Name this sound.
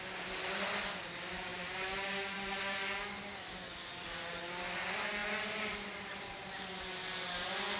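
quadcopter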